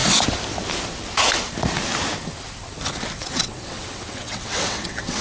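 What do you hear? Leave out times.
Handling noise of small ice-fishing rods and their reels being taken out of a soft rod case.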